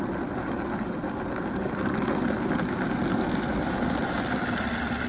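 Vitamix blender motor switching on at low speed and running steadily, chopping whole raw cranberries in orange juice. It grows a little louder as the speed dial is turned up.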